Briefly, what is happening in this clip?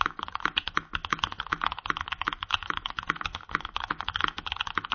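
Steady, dense typing on a custom mechanical keyboard: an Ogre aluminum case with a full UHMWPE plate, lubed linear switches (Alpaca housings with Cream stems) and Cherry G81-3100 keycaps.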